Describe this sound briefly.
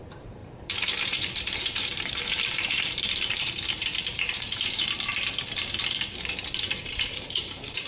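Hot cooking oil crackling and sizzling in a large pot on a gas burner as it heats for frying onions.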